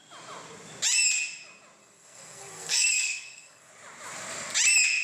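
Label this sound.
parakeet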